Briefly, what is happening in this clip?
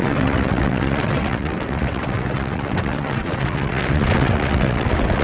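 Wind buffeting the microphone on a moving boat: a loud, gusty rushing that swells and eases.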